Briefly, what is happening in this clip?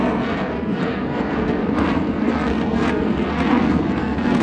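Fighter jet flying past at an air show.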